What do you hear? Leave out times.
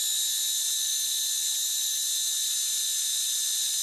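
A few sharp knocks.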